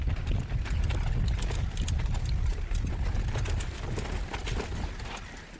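Mountain bike descending a dirt singletrack: wind rushing over the helmet camera's microphone, with the tyres rolling over dirt and dry leaves and the bike clicking and rattling over bumps. The wind rush eases near the end.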